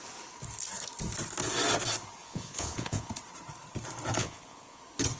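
Intermittent rubbing and scraping handling noises, with one sharp click about two and a half seconds in.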